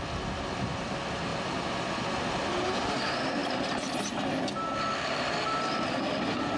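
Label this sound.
bulldozer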